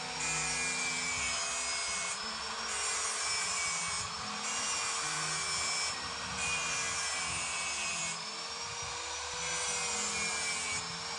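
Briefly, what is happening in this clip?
Electric angle grinder running.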